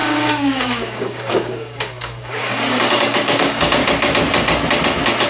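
Nerf Rival Prometheus motorized blaster: its motors whine, rising and falling in pitch, then about three seconds in it fires on full auto, a rapid rattle of about eight shots a second.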